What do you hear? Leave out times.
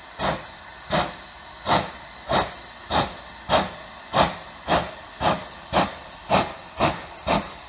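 LMS Ivatt 2MT 2-6-0 two-cylinder steam locomotive starting away with a seven-coach train.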